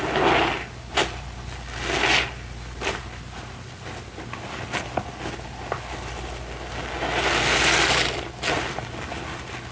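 Rubber-gloved hands squeezing a stack of soapy sponges in a bucket of sudsy cleanser: four wet squelching swells, the longest about seven and a half seconds in, with short sharp clicks between them.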